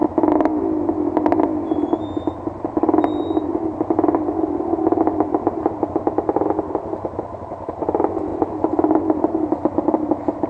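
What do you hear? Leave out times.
Off-road motorcycle engines running at low speed, the throttle opening and closing in repeated surges, with sharp knocks and clatter as the bike bounces over the rough trail.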